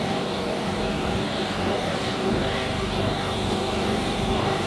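Steady mechanical hum and air noise of running shop equipment, with one constant whine held throughout.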